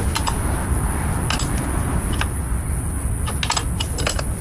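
Irregular light metallic clicks and taps of a 17 mm wrench on the fuel line fittings of a BMW B58 engine as the line is fitted and tightened.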